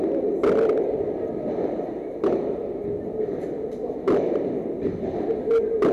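Padel ball hits: sharp, single knocks of the ball off rackets, the court or the glass walls, about every two seconds, over a steady background hum of the indoor hall.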